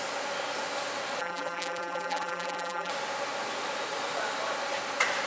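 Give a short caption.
Steady whirring noise with a steady hum from the powered-up DMG DMU 50 machining center while its Siemens control boots, broken by three sharp clicks.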